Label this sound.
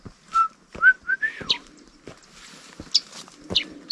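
bird and whistling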